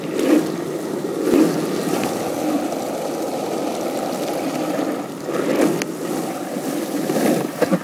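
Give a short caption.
Skateboard wheels rolling steadily over pavement, a continuous rumble broken by occasional sharp clicks and knocks.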